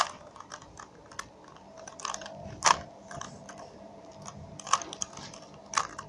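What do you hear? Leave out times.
A plastic 3x3 Rubik's cube being turned by hand: irregular quick clicks and clacks as the layers are twisted round, some in fast runs.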